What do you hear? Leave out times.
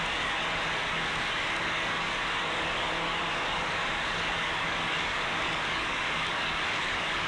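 Steady, loud hiss with a faint even hum underneath, carried on the audio channel of a helicopter's FPV video downlink and recorded by the ground receiver. It does not change in level or pitch.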